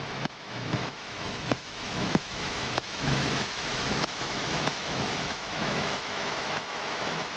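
Gritty crunching and squishing of damp red soil being kneaded and pressed by fingers, with scattered sharp clicks of grains against a constant noisy hiss.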